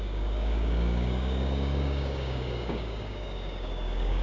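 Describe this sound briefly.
Diesel engine of a loaded tandem-axle gravel dump truck running close by.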